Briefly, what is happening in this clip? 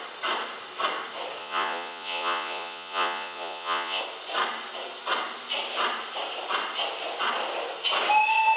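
Gauge 1 model BR 94 steam tank locomotive's steam sound.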